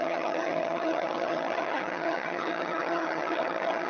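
Steady machine hum from a coal belt conveyor installation: two steady tones, one low and one higher, over an even hiss.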